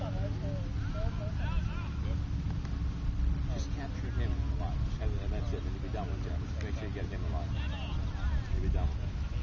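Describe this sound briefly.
Indistinct distant voices from players and onlookers over a steady low rumble.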